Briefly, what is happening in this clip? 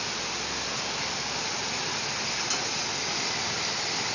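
Steady hiss of rain falling over a flooded street.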